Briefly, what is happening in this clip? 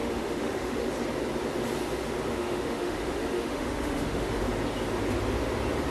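Inside a MAZ-103.485 city bus: the engine idles with a steady drone.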